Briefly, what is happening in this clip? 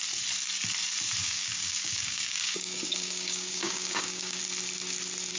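Pork belly slices sizzling in a frying pan.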